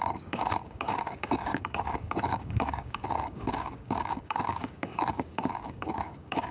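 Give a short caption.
Pestle grinding cumin seeds with a pinch of salt in a mortar.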